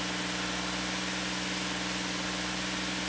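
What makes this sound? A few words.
car engine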